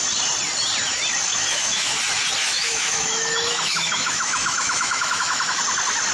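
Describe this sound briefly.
Natural ambience of several birds calling and chirping, with short rapid trills, over a steady high pulsing insect chirr.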